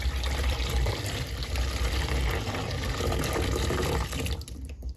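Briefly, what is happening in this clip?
Just-boiled water poured from a kettle into a plastic tub of soapy water, splashing and frothing as it fills.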